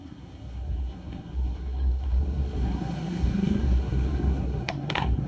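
A motor vehicle's engine running steadily from about two seconds in, over a low rumble. Two or three light clicks of small parts being handled and set down about four and a half seconds in.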